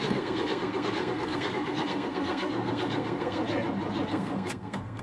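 Buick Electra Estate wagon's starter cranking the engine in a steady, rhythmic pulse without it catching, cutting off near the end with a few clicks. The car has sat a long time and its battery is wearing down.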